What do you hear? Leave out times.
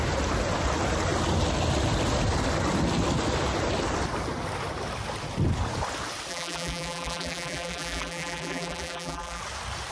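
Rushing water and wake from an inflatable kayak running at speed under an electric outboard, with wind on the microphone.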